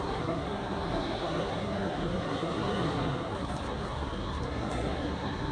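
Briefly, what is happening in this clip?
Steady low rumble of road traffic, with a few faint clicks.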